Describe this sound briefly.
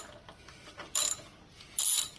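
Socket ratchet wrench working a front brake caliper bolt.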